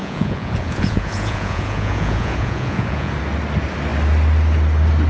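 Boat engine running steadily with a low hum that grows louder about three to four seconds in, over wind and water noise.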